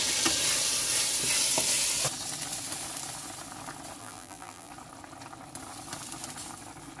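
Rice sizzling in oil in a stainless steel pot, stirred with a wooden spoon with small scraping ticks. About two seconds in it cuts off to a quieter, steady bubbling of stuffed courgettes simmering in a pot.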